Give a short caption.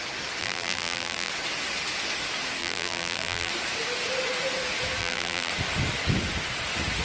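Heavy rain pouring steadily as a continuous even hiss.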